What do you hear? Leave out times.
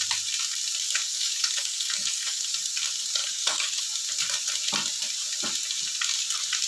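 Rice vermicelli sizzling with a steady hiss as it is stir-fried in a wok, with a knock or scrape of the metal spatula against the pan now and then.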